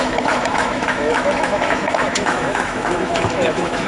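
Players' voices carrying across an outdoor football pitch, with scattered sharp taps and knocks of running footsteps on the turf.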